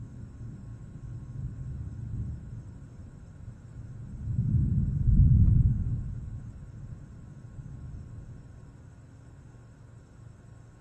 Soundscapes > Urban
250818 230417 PH Thunderstorm in the night
Thunderstorm in the night. I made this recording at about 11:15PM, from the porch of a house located at Santa Monica Heights, which is a costal residential area near Calapan city (oriental Mindoro, Philippines). Apart from the crickets and the neighbour’s air conditioner, you will hear a thunder storm coming, with some deep and long thunder rolls, some rain, as well as the fog horn of a ship living the city harbour (at #2:16), some vehicles passing by in the street, a party in the neighbourhood, and dogs barking in the distance. Recorded in August 2025 with a Zoom H5studio (built-in XY microphones). Fade in/out applied in Audacity.